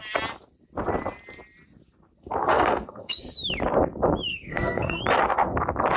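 A sheep bleats briefly right at the start. Later come two clear, high whistled notes, one arching up and falling, the other dipping and rising again, over a loud gusty rushing noise.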